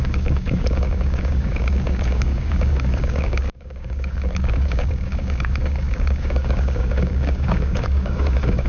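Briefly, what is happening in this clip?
Wind rumbling on the camera microphone, with a continual clatter and rattle from a mountain bike riding down a rough, rocky trail.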